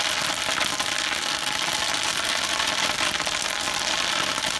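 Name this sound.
fire hose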